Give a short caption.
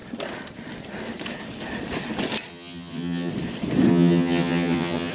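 Polygon Siskiu T7 mountain bike riding down a dirt trail: tyres on dirt with irregular rattles, clicks and knocks from the bike over bumps.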